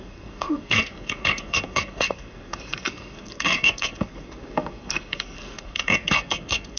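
Calico cat chattering: three runs of rapid clicking a couple of seconds apart, the excited chatter a cat makes while fixed on prey it can't reach.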